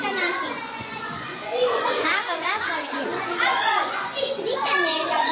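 Several children talking and calling over one another in lively, overlapping chatter.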